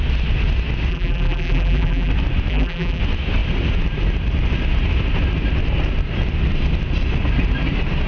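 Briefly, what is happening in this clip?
Freight cars rolling past on the rails at close range.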